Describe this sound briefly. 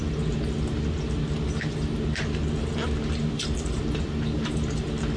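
Soft eating sounds: a fork scraping and clicking faintly against a bowl of smothered pork chops over rice, with quiet chewing, over a steady low room hum.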